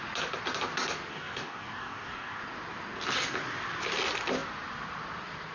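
Irregular light clicks and scrapes of a hand-turned socket and extension on the fuel pump's coarse bolts, a few clicks about a second in and two short clusters of scraping clicks past the middle.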